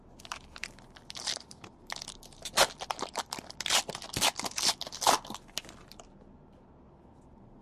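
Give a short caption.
Trading cards handled with light clicks and rustles.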